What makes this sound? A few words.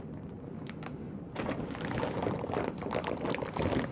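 food handling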